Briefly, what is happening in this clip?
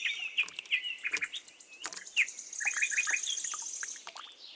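Birds chirping and twittering.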